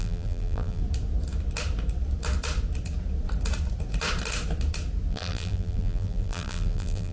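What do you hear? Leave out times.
Wood fire in a home fireplace crackling, with irregular sharp pops and snaps over a low steady rumble.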